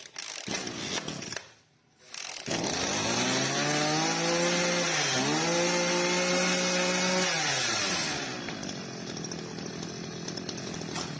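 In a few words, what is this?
brush cutter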